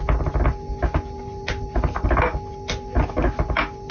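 Hands patting and pressing a ball of yeast dough flat on a wooden board: an irregular run of soft taps and thuds, a few sharper ones among them.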